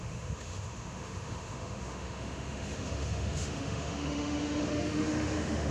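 Low engine rumble of a motor vehicle, growing louder about three seconds in, with a steady hum for over a second near the end.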